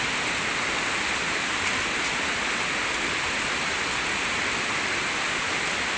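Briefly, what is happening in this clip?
Steady rushing water noise, with a few sharp clicks and snaps scattered through it.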